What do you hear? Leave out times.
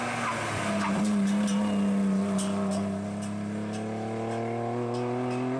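BMW E36 engine revving hard, its pitch climbing and dropping repeatedly as the car is driven sideways, with tyres squealing and skidding.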